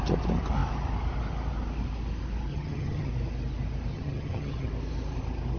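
Truck's diesel engine idling steadily with a low rumble, with a short soft hiss about five seconds in.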